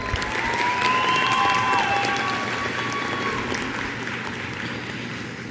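Audience applauding in a large hall, swelling about a second in and slowly fading out, with a few long high calls over the clapping.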